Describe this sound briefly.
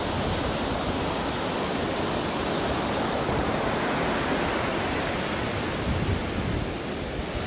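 Ocean surf.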